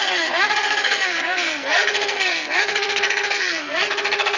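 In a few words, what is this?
motorcycle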